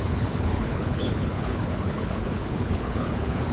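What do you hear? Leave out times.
Steady outdoor background noise, a rumbling hiss like wind or distant traffic.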